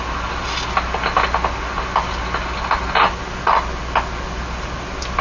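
Irregular crackles and pops over a steady hum: the Stark Model 10-A RF signal generator's output heard through a software-defined radio receiver, crackling like lightning static. The crackling is put down to a dirty switch in the generator.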